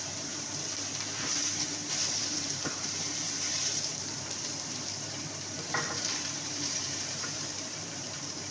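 Mushrooms frying in a pan with a faint, steady sizzle, stirred with a wooden spatula that taps and scrapes the pan now and then, once more sharply about five and a half seconds in.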